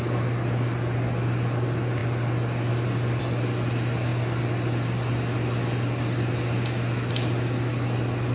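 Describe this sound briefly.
Steady low hum of a running machine with an even hiss over it, broken only by a few faint ticks.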